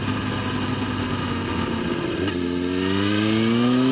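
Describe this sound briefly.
Motorcycle engine heard from on board while riding hard.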